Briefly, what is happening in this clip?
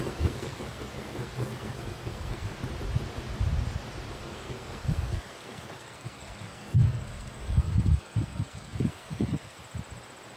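Outdoor rural ambience of breeze rustling grass and trees, with scattered soft low thumps.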